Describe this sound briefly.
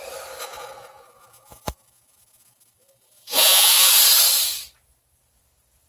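A man taking one slow deep breath.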